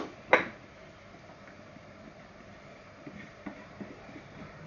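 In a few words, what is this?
plastic fittings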